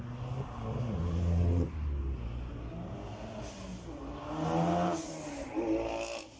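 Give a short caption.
Car engine revving hard.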